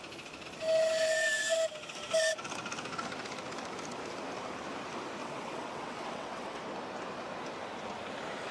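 Miniature ride-on locomotive sounding its whistle: one long blast about a second in and a short one just after. Then the steady rolling noise of the freight wagons' wheels running past on the rails.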